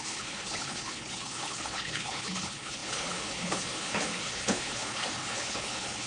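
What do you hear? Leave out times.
Steady hiss throughout, with a few light clicks and taps as a plastic fabric-paint bottle is handled.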